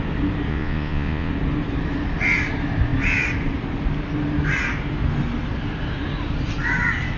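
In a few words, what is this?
bird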